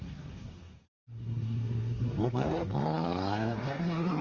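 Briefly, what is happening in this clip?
Whipple-supercharged 6.9-litre LS3 stroker V8 of a drift car idling steadily, with a few short blips of the throttle. After a sudden cut, it revs repeatedly, its pitch climbing and falling.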